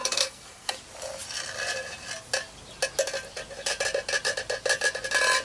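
An empty can being pushed and shoved across concrete by a cockatoo's beak: scraping and rattling with many quick knocks, loudest in the first half-second.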